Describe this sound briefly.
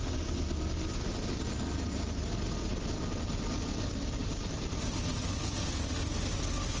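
Freight train rolling past with a steady low rumble. Autorack cars clack rhythmically over the rail joints.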